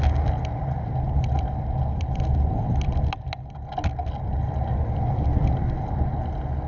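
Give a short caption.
Wind buffeting a GoPro's microphone while cycling along a road, a steady low rumble mixed with tyre noise and many sharp clicks and rattles from the bike over the road surface.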